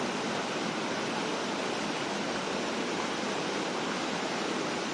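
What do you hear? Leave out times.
Floodwater rushing over a low concrete dam crossing: a loud, steady, churning rush of white water.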